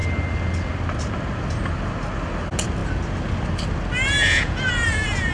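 A large bird calling twice near the end, each call a harsh pitched cry that falls away, over a steady low outdoor rumble. A brief thin high tone sounds for about a second near the start.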